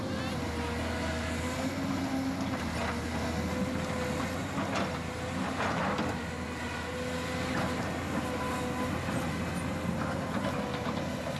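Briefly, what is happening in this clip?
Hyundai crawler excavator's diesel engine running under working load with a steady pump whine, while the bucket and boom give sharp metallic knocks and clanks several times as it digs and dumps dirt.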